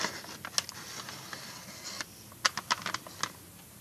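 Crumpled kraft-paper packet being opened and handled, soft rustling and then a scatter of short crinkly crackles a little past halfway.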